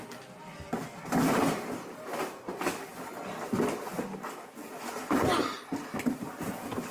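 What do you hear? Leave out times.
A cardboard box being smashed and torn apart.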